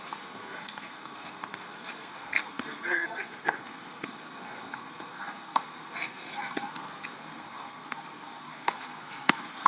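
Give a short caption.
Tennis ball struck by rackets and bouncing on an outdoor hard court.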